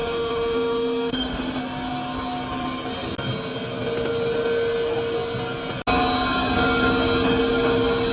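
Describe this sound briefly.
Electric stirrer motor running steadily with a whine, its shaft mixing PVC powder in a plastic bucket.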